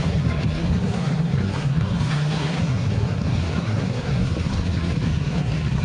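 Several dirt-track figure-8 race car engines running together in a steady, low rumble as the cars idle and creep into line.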